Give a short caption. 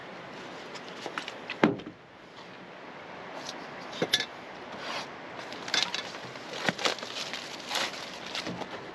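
Food and kitchen things handled on a truck tailgate: irregular clicks, taps and knocks of plastic containers, a plastic cutting board and a tin can.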